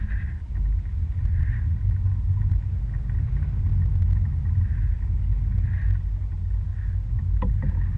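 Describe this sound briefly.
Small boat under way: its engine runs with a steady low rumble, mixed with wind and water noise.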